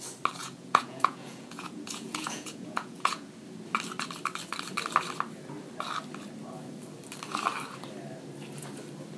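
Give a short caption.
A craft stick stirring and scraping a sticky white slime mixture in a plastic bowl.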